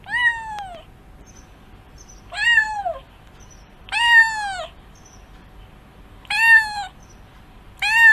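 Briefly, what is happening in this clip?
Domestic cat meowing.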